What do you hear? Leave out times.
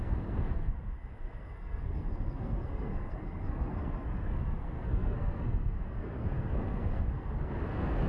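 Wind buffeting the microphone in paraglider flight: a loud, steady rush that swells and dips.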